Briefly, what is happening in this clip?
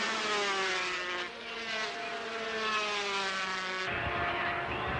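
A pack of 250cc two-stroke Grand Prix racing motorcycles passing at high revs, several engines at once, their pitch falling as they go by and climbing again through the gears.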